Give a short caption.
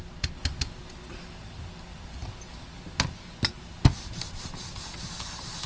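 Scattered light taps and clicks of hands handling card stock and sticky tape on a plastic stamping platform.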